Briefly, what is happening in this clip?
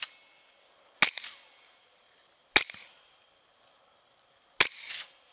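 A volley of rifle shots at running feral hogs.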